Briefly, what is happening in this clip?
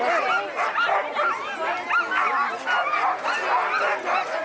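A team of harnessed sled dogs barking and yelping together in a dense, overlapping chorus, the typical excited clamour of sled dogs waiting to be let go at a race start. Crowd voices run underneath.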